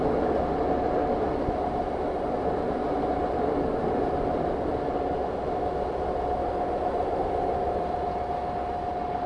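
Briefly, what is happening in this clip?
Diesel train running along the track, a steady rolling noise carrying a sustained whine that drifts slightly lower in pitch.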